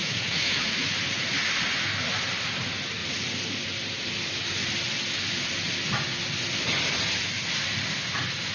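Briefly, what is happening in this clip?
Steady hiss from pulp-molding forming and hot-press machines.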